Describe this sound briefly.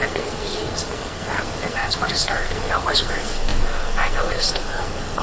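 A person whispering in short phrases with brief pauses, the speech breathy and unvoiced, with crisp hissing 's' sounds.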